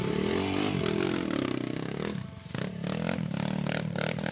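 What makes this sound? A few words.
motorcycle engine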